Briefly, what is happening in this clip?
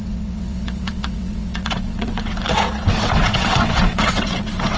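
Handling of an opened plastic calculator case and its circuit board.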